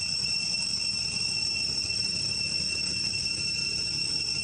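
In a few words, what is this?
cicada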